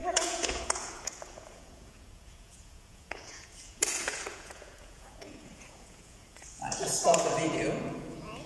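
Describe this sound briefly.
Badminton racket hitting shuttlecocks.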